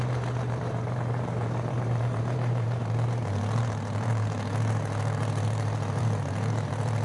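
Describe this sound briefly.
Supercharged V8 of an outlaw Mustang drag car idling with a steady low rumble.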